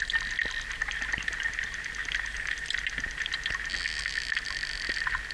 some pond at the edge of the town and near the road - you can hear cars passing by